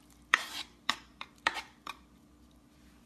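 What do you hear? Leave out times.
Kitchen knife scraping and tapping diced raw chicken off a bamboo cutting board into a ceramic bowl: a quick run of sharp clicks and knocks.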